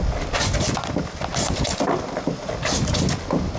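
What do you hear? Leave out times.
Laundry being scrubbed by hand in a plastic basin of soapy water.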